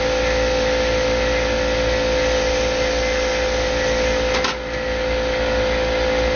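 Air compressor running loud with a steady hum, under a hiss of compressed air from the paint spray gun's line. The hiss cuts off suddenly with a couple of clicks about four and a half seconds in, while the compressor keeps running.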